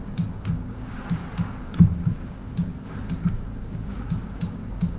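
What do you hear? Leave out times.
Scattered, irregular clicks of a computer mouse and keyboard over a low background hum.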